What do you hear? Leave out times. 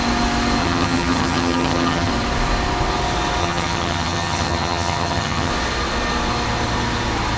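Steady machine-shop drone: machinery running with several steady hum tones layered over a constant rush.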